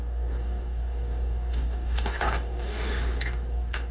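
Extra-fine-nib fountain pen scratching faintly across notebook paper as a word is written, over a steady low hum. Two light ticks come in the second half, about a second and a half apart.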